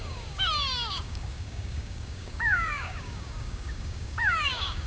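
An animal calling three times, each a falling cry about half a second long, spaced about two seconds apart.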